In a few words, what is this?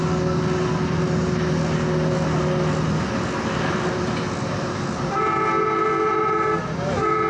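train horn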